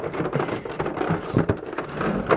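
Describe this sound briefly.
A vintage Star Wars Imperial Shuttle toy being worked into its cardboard box: cardboard scraping and rustling with frequent small knocks of hard plastic against the box.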